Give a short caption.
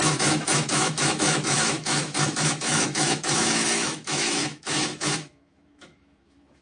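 Cordless drill/driver running bolts into a go-kart's front bumper: a brief burst.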